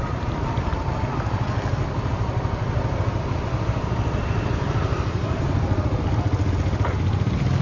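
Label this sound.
scooter engine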